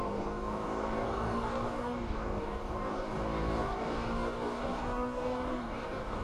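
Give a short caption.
Kawasaki KLX250's single-cylinder four-stroke engine accelerating through the gears.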